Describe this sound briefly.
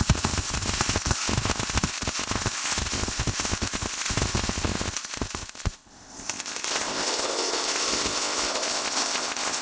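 WISEGUY All-in-One Eruption firework fountain burning.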